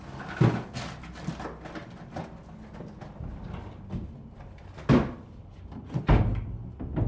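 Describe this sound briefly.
Kitchen Foley at a sink and cupboard: dishes and utensils are handled, set down and knocked in an irregular string of clinks and knocks.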